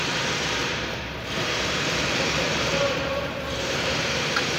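Steady hiss and rumble of background noise, with one sharp click about four and a half seconds in.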